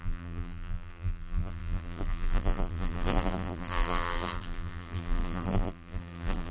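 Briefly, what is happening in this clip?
Enduro mountain bike running fast down a rough dirt and gravel singletrack: a continuous irregular clatter and knocking of the bike over stones and bumps, with the tyres on loose gravel and a steady low wind rumble on the microphone.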